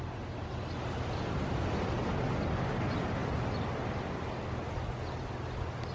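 Ocean waves washing ashore: a steady rush of surf that swells a little about halfway through.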